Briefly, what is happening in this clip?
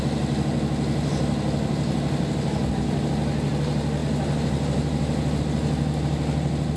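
Diesel railcar engine running steadily under the floor, heard inside the passenger cabin, a low even hum as the train moves slowly along a station platform.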